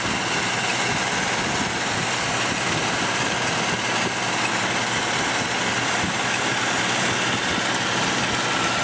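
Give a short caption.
John Deere 7810 tractor's six-cylinder diesel running steadily under load, pulling a Strautmann Giga Vitesse silage wagon as its pickup and rotor lift grass from the swath. A faint high whine comes and goes over the engine.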